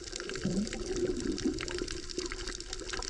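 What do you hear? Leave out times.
Underwater sound picked up by a camera held below the surface while snorkeling over a reef: a continuous muffled rush of water with scattered low swooshes and bubbling, over a steady low hum.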